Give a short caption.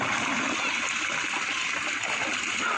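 Water trickling steadily down a mud channel into a bamboo basket fish trap, with small splashes and knocks as a plastic bowl scoops small fish out of the trap.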